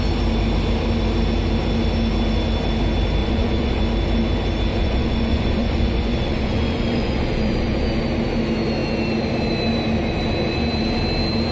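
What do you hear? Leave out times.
WDP4B diesel-electric locomotive's 16-cylinder two-stroke EMD engine running with a steady low drone.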